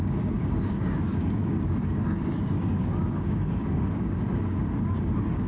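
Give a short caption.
Steady low rush of engine and airflow noise inside the cabin of a Boeing 737-800 airliner descending on its approach to land.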